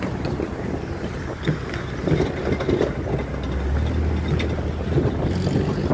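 Wind buffeting the microphone over the rumble of cars and trucks driving across the railroad crossing.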